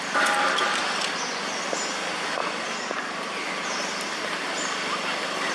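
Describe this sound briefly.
Outdoor woodland ambience: a steady hiss with many short, falling bird chirps throughout.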